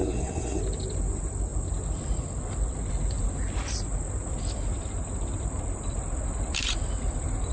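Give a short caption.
Outdoor summer ambience: a steady high-pitched insect drone, typical of crickets, over a low steady rumble, with four short sharp ticks scattered through.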